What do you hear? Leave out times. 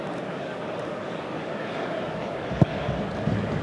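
Steady crowd noise from a football stadium.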